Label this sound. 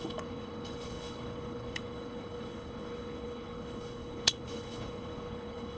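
surge tester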